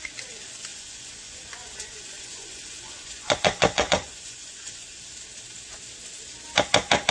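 A silicone spatula rapped quickly against the rim of a glass baking dish to knock ketchup off, in two quick runs of about five knocks each, the first a little before the middle and the second near the end.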